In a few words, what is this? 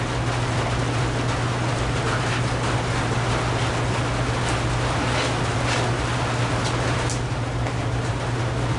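hiss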